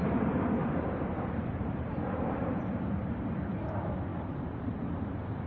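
Military jet aircraft flying over: a steady rushing noise that slowly fades.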